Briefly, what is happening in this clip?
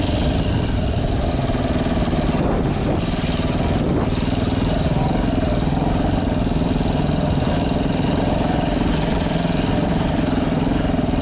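A motor vehicle's engine running steadily under way, with heavy low rumble and wind noise on the riding camera's microphone.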